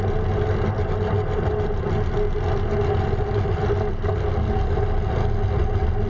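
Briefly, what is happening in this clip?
Holden grey motor straight-six in a vintage-style dragster, running at low road speed.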